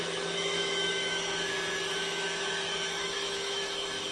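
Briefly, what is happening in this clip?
KitchenAid stand mixer running steadily, its wire whip beating egg whites and sugar in a stainless steel bowl, with a constant motor whine. The whites are nearing soft peaks.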